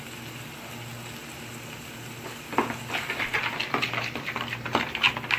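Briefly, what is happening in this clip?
Kitchen handling noise.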